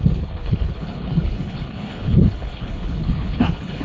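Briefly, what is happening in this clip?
A motorcycle engine running at low speed, over an uneven low rumble with irregular thumps.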